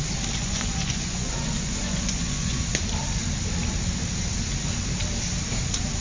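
Moringa-leaf fritters frying in hot oil in a pan over a wood fire: a steady sizzle with scattered small clicks and pops, over a steady low rumble.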